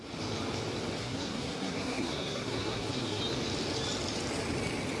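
Steady rain falling on a wet city street, a continuous hiss over a low rumble. The sound cuts out for an instant near the start.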